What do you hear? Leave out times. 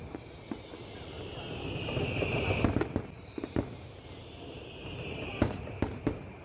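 Fireworks display: aerial shells bursting with sharp bangs, often several in quick succession, over a rumbling wash of noise between them.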